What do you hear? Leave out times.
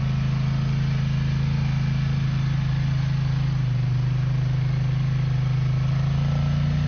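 Polaris ATV's twin-cylinder engine held at steady high revs under load as it works out of a deep mud hole on a winch line.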